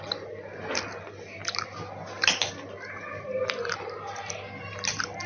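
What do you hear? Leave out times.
Baby mouthing and gumming a small plastic earbuds case: soft wet smacking and sucking with scattered little clicks of plastic.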